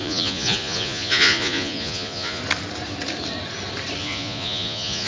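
Birds calling at dawn: many short, high chirps repeating over a low cooing, with one louder, sharper sound near the end.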